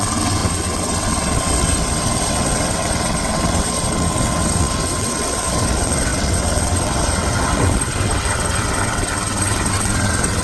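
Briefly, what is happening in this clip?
Small homebuilt two-seat helicopter running loud and steady, its engine and main rotor at lift-off power as it rises into a low hover, with a continuous low rotor chop and a steady high whine.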